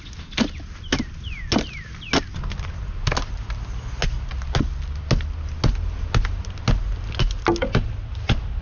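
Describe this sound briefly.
Axe chopping wood on a stump chopping block.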